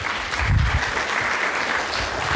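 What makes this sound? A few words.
applause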